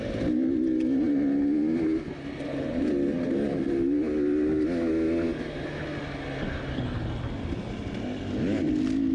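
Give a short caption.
Close-up dirt bike engine on the trail, its pitch rising and falling over and over as the throttle is opened and closed, with a few sharp knocks along the way.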